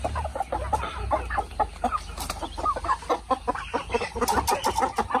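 Burmese gamefowl clucking rapidly and continuously while a bird is grabbed by hand from a wire cage, with a few sharp clicks about four and a half seconds in.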